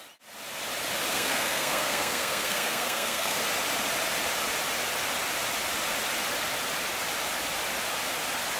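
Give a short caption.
Steady wash of ocean surf and wind on a beach.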